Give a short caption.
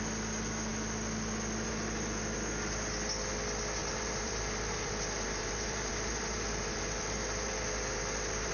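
Farm machinery running steadily while feed pellets are unloaded from a bulk bag, a constant engine-like hum.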